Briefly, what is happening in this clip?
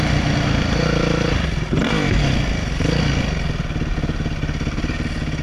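Dirt bike engine under hard throttle, revving up and down through the gears, with a heavy low wind rumble on the helmet camera.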